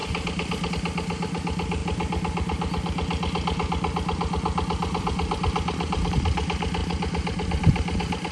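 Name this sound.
engine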